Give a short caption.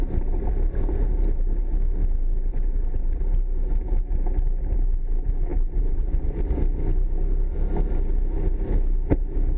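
Yamaha ATV engine running steadily at low trail speed over rocks and ruts, with occasional knocks from the bumps.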